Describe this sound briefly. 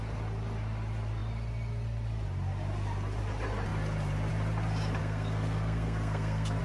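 Komatsu D20P bulldozer's diesel engine running steadily under work.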